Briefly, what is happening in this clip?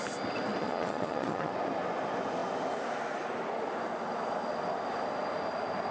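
New Jersey Transit passenger train.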